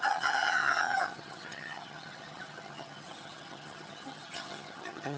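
Rooster crowing once, a single call of about a second and a half.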